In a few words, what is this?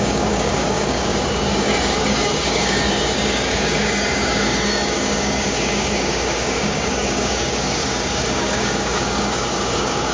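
bandsaw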